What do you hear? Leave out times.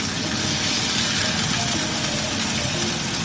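Beef steaks sizzling as they sear in a hot frying pan, while they are turned over with a spatula.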